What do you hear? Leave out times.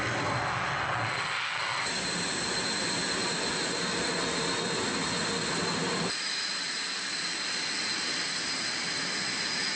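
Jet engines running at ground idle, a steady high whine over a rushing noise, heard from an open cockpit.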